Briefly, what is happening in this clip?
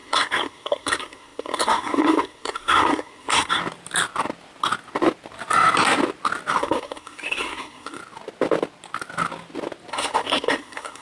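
Close-miked chewing and biting into food: irregular crunchy crackles and mouth clicks, with a few louder bites along the way.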